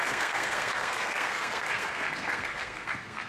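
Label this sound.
applause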